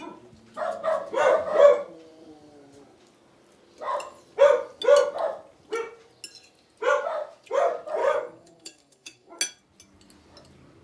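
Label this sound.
dog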